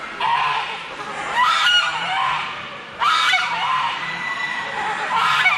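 Geese honking in a series of loud calls about a second and a half apart, with softer honks between them.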